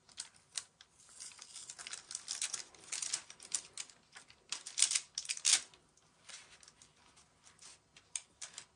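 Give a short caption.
Sublimation transfer paper and heat tape being peeled off a freshly pressed metal bookmark and handled.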